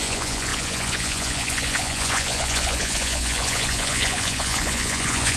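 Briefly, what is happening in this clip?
Small garden fountain's single jet splashing steadily into its round pool.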